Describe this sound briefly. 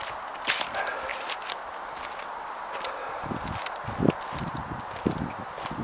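Footsteps over rough ground strewn with cut wood and debris, irregular and scattered, with a steady background hiss.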